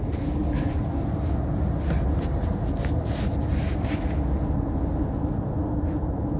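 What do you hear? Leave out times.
Steady road and engine noise inside a car's cabin while driving: a constant low rumble with a steady hum.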